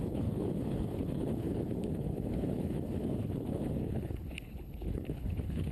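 Wind buffeting the camera microphone over the rumble and rattle of a mountain bike riding fast down a dirt singletrack. The noise is steady, then dips briefly with a sharp click a little past the middle.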